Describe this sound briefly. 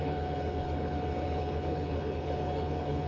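Volvo excavator's diesel engine running steadily, heard from inside the cab, with a steady whine over the engine note.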